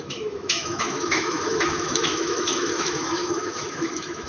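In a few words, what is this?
cable connector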